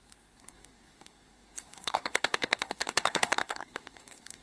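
Foil-wrapped chocolate surprise egg being handled in the fingers: a fast run of crisp crackling clicks, about a dozen a second, lasting about two seconds.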